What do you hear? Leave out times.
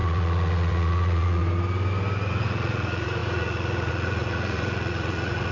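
Type 74 tank's air-cooled two-stroke diesel engine running during a posture-control demonstration, as the hydropneumatic suspension tilts the hull.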